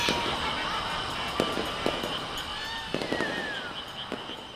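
Distant fireworks: scattered sharp pops and a few gliding whistles over a low rumble, fading out steadily.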